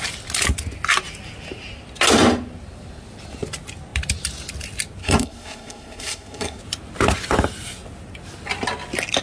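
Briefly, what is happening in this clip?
A screwdriver prying the sheet-steel cover off a small transformer: irregular metal clicks, scrapes and clinks, with a few louder knocks.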